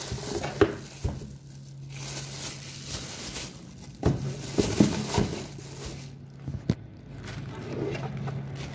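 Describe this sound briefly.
Clear plastic packaging crinkling and rustling as a cordless drill is unwrapped and handled in its cardboard box, with irregular knocks and crackles.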